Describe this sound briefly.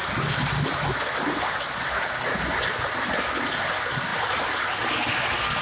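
HO-scale model train running along the track.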